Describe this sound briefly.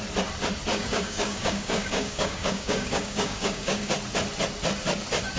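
Steam locomotive running.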